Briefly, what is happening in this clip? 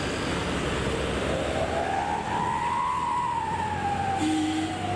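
A bus's 'serigala' (wolf) howling exhaust wails over the diesel engine's running, its pitch rising and falling slowly like a siren, three rises in all.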